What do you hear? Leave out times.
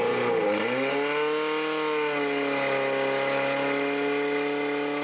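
Portable fire pump's engine running hard.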